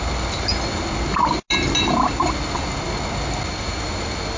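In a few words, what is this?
glass jar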